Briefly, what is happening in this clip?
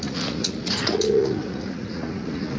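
A pigeon cooing over and over.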